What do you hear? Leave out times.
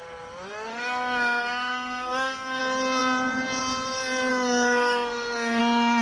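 Electric motor of a small radio-controlled F-22 model plane in flight, giving a steady buzzing whine. Its pitch sags and climbs again several times as the plane circles and the throttle changes.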